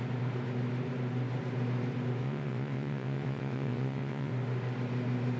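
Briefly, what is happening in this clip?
Automatic wheel-painting machine running its curing cycle, its built-in extraction fan giving a steady hum with a low drone.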